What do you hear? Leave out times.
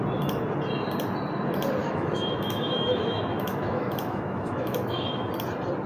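Steady background hiss with faint, intermittent high-pitched tones; no speech.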